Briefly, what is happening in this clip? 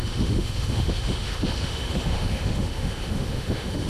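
Mountain bike being ridden over a trail: wind buffeting the microphone and tyres rumbling, with many short knocks and rattles.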